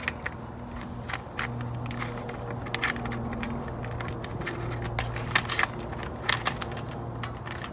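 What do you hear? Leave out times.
Scattered light clicks, taps and small metallic rattles of hands fitting a plastic radiator side cover and its mounting screw.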